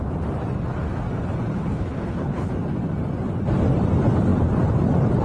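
Wind rushing over the microphone of a camera carried on a flying eagle's back: a steady, deep rushing noise that gets louder about two-thirds of the way in.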